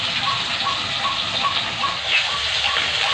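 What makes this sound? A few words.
frying oil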